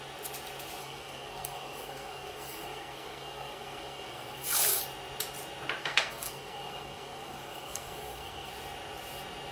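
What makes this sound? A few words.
masking tape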